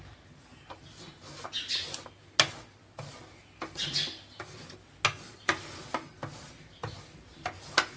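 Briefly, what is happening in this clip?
Stainless-steel rolling pin rolling out pizza dough on a board.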